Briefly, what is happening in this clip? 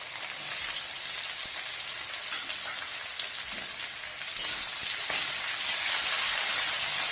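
Sliced onions sizzling in hot mustard oil in an aluminium kadhai, with a metal spatula scraping and tapping the pan as they are stirred.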